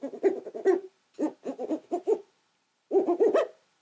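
A woman making quick, owl-like hooting sounds with pursed lips, in three runs of short hoots with pauses between them.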